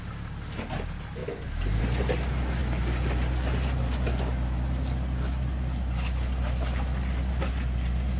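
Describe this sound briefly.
Jeep Wrangler TJ's engine pulling up a steep trail of loose rocks. It runs steadily.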